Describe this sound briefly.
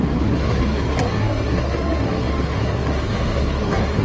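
Caterpillar C13 diesel engine of a NABI 40-foot transit bus heard from the rear seats, running steadily under way, its note shifting several times as the bus changes speed.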